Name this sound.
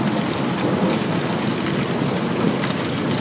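thunderstorm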